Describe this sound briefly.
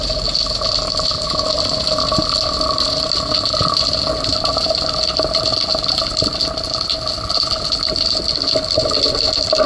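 Underwater ambience picked up through a camera housing: a dense crackle of small clicks over a steady hum.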